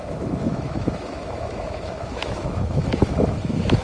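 Wind noise on the microphone: a low, steady rush that gets louder near the end, with a few faint clicks.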